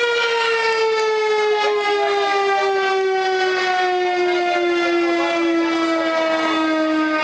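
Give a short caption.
Federal Signal STH-10 Thunderbolt civil defense siren sounding a single steady tone at full pitch.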